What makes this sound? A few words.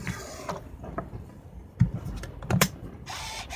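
film camera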